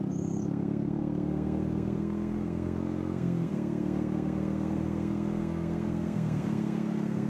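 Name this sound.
motorcycle engine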